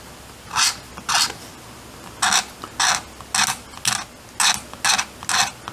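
An X-Acto #10 hobby blade scraping down the molded side trim of a plastic model truck body, in about a dozen short scraping strokes, sparse at first and then about two a second from about two seconds in.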